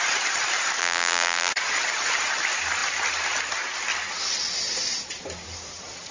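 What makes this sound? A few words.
applause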